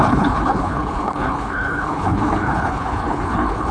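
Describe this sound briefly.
Tracked excavator's diesel engine running steadily while its demolition grab tears into the wrecked wood-and-metal structure.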